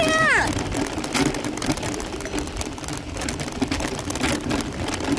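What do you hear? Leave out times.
Wheels rolling over a gravel road.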